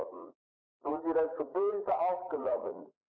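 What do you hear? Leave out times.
A man lecturing in German, speaking in phrases with two short pauses.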